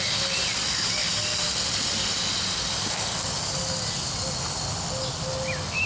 Pedios Areos park, Athen - watering devices
inside the park, various watering installations nearby, some of them sort of disfunctional, but running...
(Sony PCM D50 internal mics)
Athina, Greece, 7 April 2016, 11:10